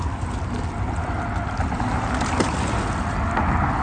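Wind buffeting the microphone beside choppy open water, with a faint, steady hum underneath.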